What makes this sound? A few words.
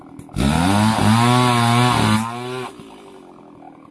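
chainsaw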